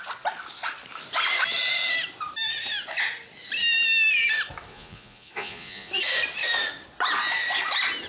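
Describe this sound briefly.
Baby parrots giving a series of short, high begging calls and squawks, about five in a row, some falling in pitch, as they clamour to be hand-fed formula.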